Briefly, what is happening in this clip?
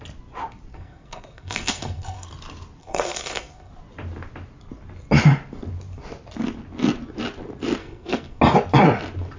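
Crunching chewing of a Paqui One Chip Challenge tortilla chip, with many small crunches and a few louder bursts.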